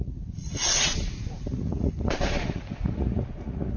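Firework rocket going up: a brief hissing rush about a second in, then one sharp bang a little after two seconds, over a low wind rumble on the microphone.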